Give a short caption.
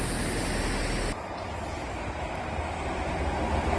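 Class 47 diesel locomotive with its Sulzer V12 engine running as it hauls a rake of Pullman coaches through a station.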